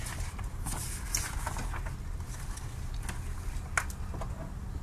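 Small clicks and scrapes of wire pigtails and rubber grommets being pushed into a plastic coil-pack harness connector, the sharpest click about four seconds in, over a steady low rumble.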